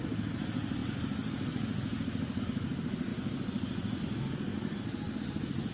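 An engine running steadily with a rapid low pulse.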